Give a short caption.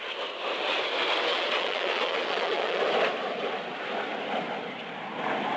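Four BAE Hawk T1 jets flying past in formation.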